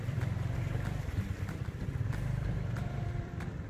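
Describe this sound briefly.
Motorcycle engine running on the ride, a steady low rumble with frequent knocks and rattles throughout.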